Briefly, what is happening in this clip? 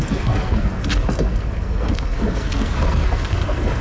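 Steady low wind rumble on the microphone and water lapping against the hull of a small inflatable boat, with scattered small knocks and clicks of fishing tackle.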